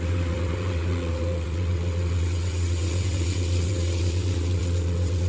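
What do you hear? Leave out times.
Komatsu PC210 hydraulic excavator's diesel engine running steadily under load, a deep even drone with a hiss above it, starting abruptly a moment in.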